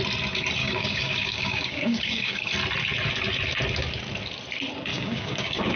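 Kitchen tap running, its water stream splashing into a stainless steel sink, with a few small knocks.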